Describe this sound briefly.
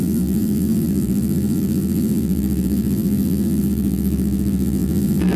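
Ducati Panigale V4 V4 engine with an Arrow exhaust idling steadily, freshly started.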